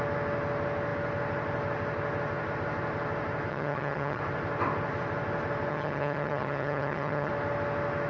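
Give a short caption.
Steady hum of a ship's machinery: a constant drone with a few unwavering tones.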